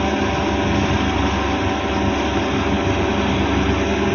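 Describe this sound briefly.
Combine harvester running steadily while threshing wheat: a loud, constant engine and machinery drone with a steady whine, as straw and chaff pour out the back.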